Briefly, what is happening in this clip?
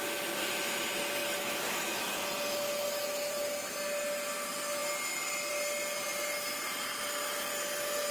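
Hoover Spin Scrub Max Extract 77 carpet cleaner's suction motor running steadily with a constant whine, sucking water out of wet carpet.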